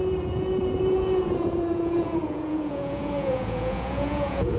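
Fat Truck all-terrain vehicle with its four-cylinder Caterpillar engine running as it drives over snow, giving a steady whine over a low rumble; the whine drops a little in pitch about two seconds in.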